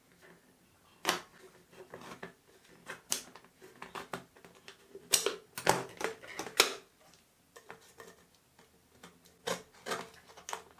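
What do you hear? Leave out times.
A thin aluminium drink can being cut apart with a craft knife and scissors.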